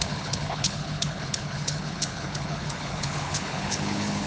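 EMD GP15-1 diesel locomotives, with 12-cylinder 645 engines, running slowly under load with a steady low engine hum. Over it comes a rapid, even ticking of about three to four ticks a second. The railfan says this ticking is air being blown through the lines to keep moisture from building up.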